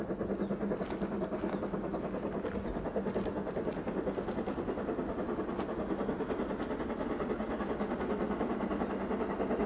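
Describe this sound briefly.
BR Standard Class 2MT steam locomotive 78018 approaching with its train, working steam. The sound grows steadily louder as it nears.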